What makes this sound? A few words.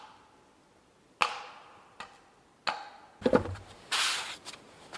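wood knocking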